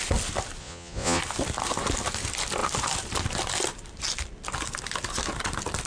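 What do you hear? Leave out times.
Clear plastic shrink wrap crinkling and tearing as it is stripped off a sealed cardboard box of trading-card packs: an irregular run of crackles and rips.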